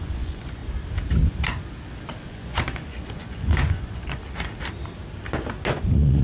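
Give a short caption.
Kitchen knife cutting into a sea squirt on a ceramic plate: scattered sharp clicks of the blade against the plate, with a few dull knocks as the plate and the animal are handled.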